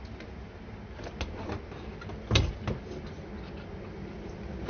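Knocks and clicks from handling a dented car door, with one loud thump about two and a half seconds in and a lighter knock near the end, over a steady low hum.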